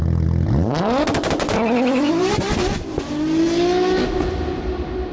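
A car engine revving hard: a low steady run, then its pitch climbs in several steep sweeps, then it holds a steadier note and fades away.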